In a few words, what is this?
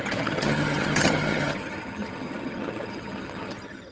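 hand mixer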